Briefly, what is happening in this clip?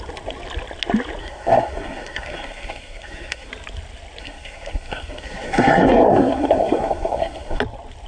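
Muffled underwater sound of water moving around a diver's camera housing.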